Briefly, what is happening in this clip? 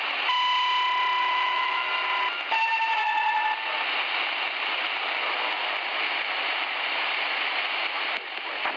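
Portable shortwave receiver tuned to the 2130 kHz railway radio band, its speaker giving a steady hiss of static.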